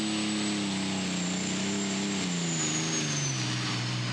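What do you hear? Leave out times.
Turbocharged diesel engine of a John Deere super stock pulling tractor running at full throttle under the load of the sled, with a high turbo whine. The engine note holds steady.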